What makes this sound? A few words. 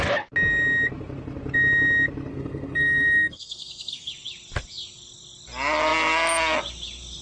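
tractor engine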